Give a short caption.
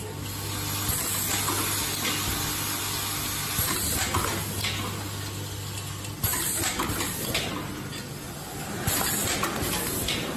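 Automatic eyelet-and-ring assembly machine running: a steady hum from the vibratory bowl feeder, with repeated clicks and the clatter of small metal parts from the indexing table and manipulator.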